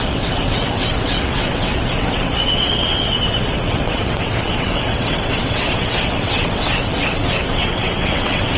United States Minor Outlying Islands - Laysan albatross soundscape
Sand Island ... Midway Atoll ... open lavalier mics ... bird calls ... laysan albatross ... white terns ... black noddy ... bonin petrels ... background noise ...